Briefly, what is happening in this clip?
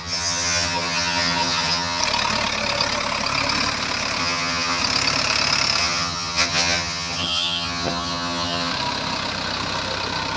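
Mahindra Yuvo Tech+ tractor's diesel engine working under load as it drives a rotavator through flooded paddy mud, steady with a few louder surges.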